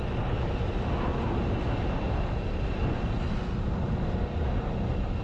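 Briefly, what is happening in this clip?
Steady traffic and road noise heard from a moving bike, with a heavy rumble of wind on the microphone and a few faint whines that rise and fall in pitch.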